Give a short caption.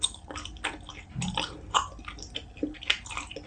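Close-miked wet chewing with many small mouth clicks and smacks, a person eating a mouthful of rice with salted pollock roe.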